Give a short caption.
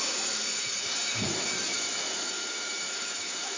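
Aluminium-profile CNC machining center running, its high-speed spindle giving a steady high whine over a hiss.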